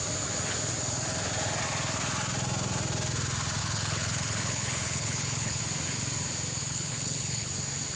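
A passing vehicle engine: a low, rapidly pulsing hum that swells to its loudest about three seconds in and then fades. A steady high insect drone runs underneath.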